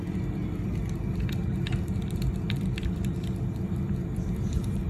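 Fingers handling an antique gold-filled pocket watch and turning its crown to set the hands, giving a few faint, irregular clicks and rubbing over a steady low hum.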